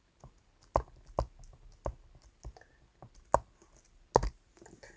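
Light, irregular clicks of a stylus tapping and writing on a tablet's glass screen, about eight taps spread over a few seconds, the sharpest about three and a half and four and a half seconds in.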